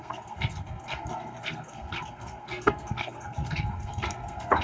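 A mechanical clock ticking steadily, about three ticks a second, over faint low rustle from the small movement being handled.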